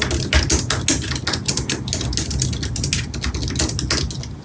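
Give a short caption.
Typing on an Apple Magic Keyboard: quick runs of light key clicks.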